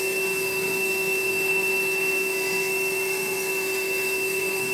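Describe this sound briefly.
Milwaukee M18 cordless wet-dry vacuum running steadily and loud, about 90–95 dB beside the machine, with a steady motor whine.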